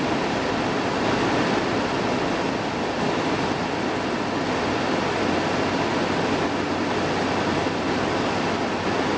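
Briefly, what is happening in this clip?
Steady rush of wind and tyre noise from the Rimac Nevera electric hypercar running flat out at about 410 km/h under full throttle.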